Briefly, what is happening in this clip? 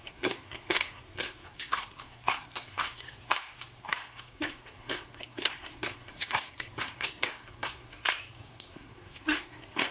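Crunchy buckwheat groats being chewed.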